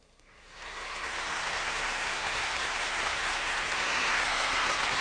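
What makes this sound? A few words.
applause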